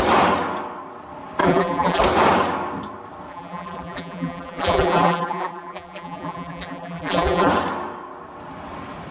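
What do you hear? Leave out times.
Rock Island .22 TCM pistol firing 9mm through its swapped-in 9mm barrel.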